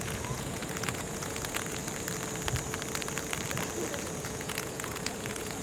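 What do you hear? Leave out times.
Rain falling on an umbrella held over the microphone: a steady hiss of rain with many small sharp ticks of drops striking the canopy.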